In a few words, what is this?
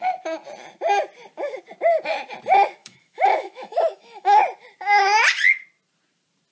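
baby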